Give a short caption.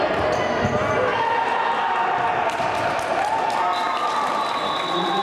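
Futsal ball being kicked and bouncing on a sports-hall floor, echoing in the hall, with players' voices calling out.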